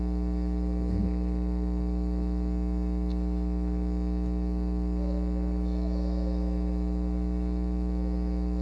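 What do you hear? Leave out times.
Steady electrical mains hum, with a few faint, scattered murmurs of people quietly greeting one another.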